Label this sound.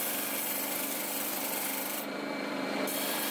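sanding drum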